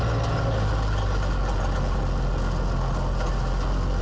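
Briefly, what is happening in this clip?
Mini stock race car's four-cylinder engine heard loud from inside the cockpit, running at low revs with road and wind noise.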